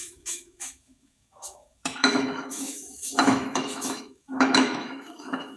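Steel ladle scraping and clanking against a stainless-steel frying pan, stirring a thick cheese and mushroom sauce, in repeated strokes with a short pause about half a second in.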